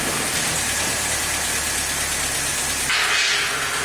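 Land Rover Series 2's petrol four-cylinder engine, rebuilt and bored out to 2.5 litres, idling steadily soon after its first start, not yet tuned up. A louder hiss joins about three seconds in.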